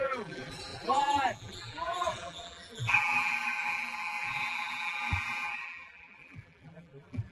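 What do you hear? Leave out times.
Indoor basketball play on a hardwood court: sneakers squeaking sharply and the ball bouncing, with players' and spectators' voices echoing in the gym.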